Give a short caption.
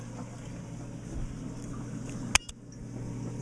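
Reef aquarium's water circulation: a steady low pump hum with water trickling and splashing.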